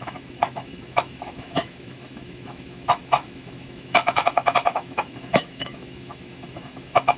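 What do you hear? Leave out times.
Kitchen knife chopping white button mushrooms on a wooden cutting board.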